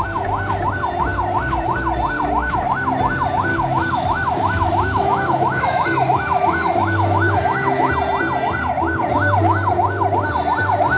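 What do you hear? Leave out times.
Police car siren in fast yelp mode, a rapid up-and-down warble that grows steadily louder as the car approaches.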